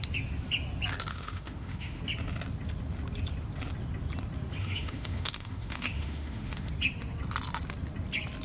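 Chewing and crunching of spit-roasted duck eaten by hand, with three louder crunches about half a second in, midway and near the end. Short bird chirps come and go.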